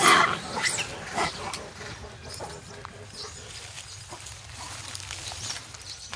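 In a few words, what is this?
animal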